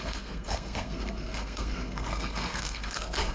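Pizza wheel rolling through the baked crust of an apple galette and scraping the wooden board, with small irregular crackles as the crust breaks.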